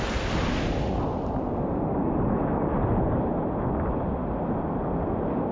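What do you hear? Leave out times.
Whitewater rapids rushing loudly and steadily. The sound turns muffled.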